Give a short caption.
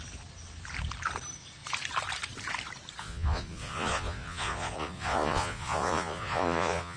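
Irregular splashing and sloshing of pond water as a hooked climbing perch is pulled in and landed.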